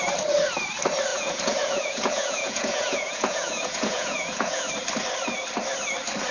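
Motorized walking toy dragon running, its gears and legs giving a regular squeak and click nearly twice a second over a steady whir.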